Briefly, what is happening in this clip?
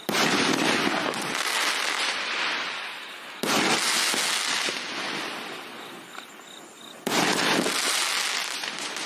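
A 500-gram consumer fireworks cake firing comet shots one at a time.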